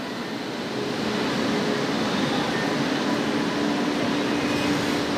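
WAP-7 three-phase electric locomotive moving off along the platform: the tail of its horn blast cuts off just at the start, then steady running noise with a faint constant hum.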